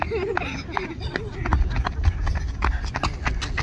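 Footsteps of children running on a sandy dirt trail: an uneven series of short, sharp steps, with faint voices in the background.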